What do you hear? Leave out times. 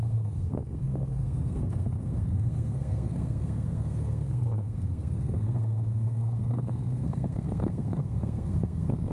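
KTM 390 Adventure's single-cylinder engine running on the move, its note rising and falling several times, with wind noise over the microphone.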